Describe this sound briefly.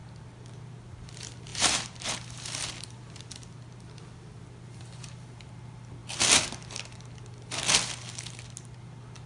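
Thin plastic air-pillow packing bag crinkling in short irregular bursts as a cat bites and pulls at it, over a faint steady hum.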